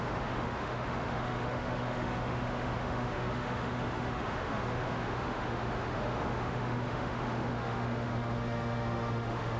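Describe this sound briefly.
The 60cc gasoline engine and propeller of a large radio-controlled Spitfire in flight, heard from a camera on its tailplane.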